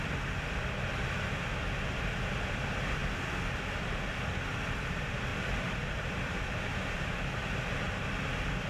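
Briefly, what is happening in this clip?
2004 Dodge Ram 1500's 5.7 L Hemi V8 running at a steady cruise through straight-piped true dual exhaust with Dynomax Race Bullet mufflers, heard from outside the moving truck with wind rushing over the camera and tyre noise from the road.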